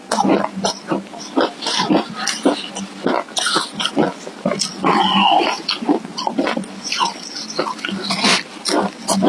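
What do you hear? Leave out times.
Dense, irregular crunching and crackling of frozen shaved ice coated in matcha powder as it is squeezed into a ball in a gloved hand and bitten.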